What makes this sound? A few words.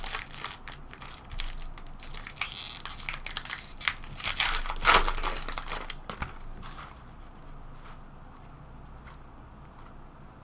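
foil wrapper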